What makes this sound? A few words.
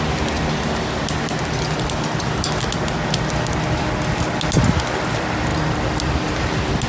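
burning charcoal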